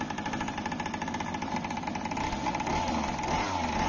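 Small gasoline two-stroke engine of an RC speedboat (Zenoah G2D) running out of the water, with fast, even firing. A little over two seconds in it gets louder and rougher.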